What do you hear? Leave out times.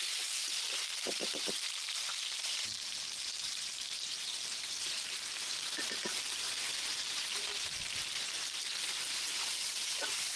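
Chopped tomatoes going into hot oil in a cooking pan.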